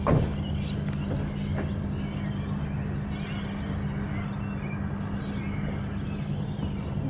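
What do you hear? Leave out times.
Steady low mechanical hum, with three sharp knocks.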